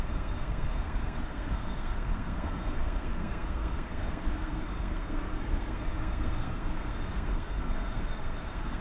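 Steady hum and whir of a JR Central 373 series electric multiple unit standing at a platform, its on-board equipment running. Faint steady whines sit over a deep rumble.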